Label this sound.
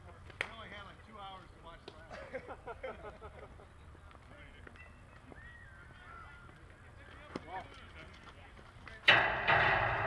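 softball bat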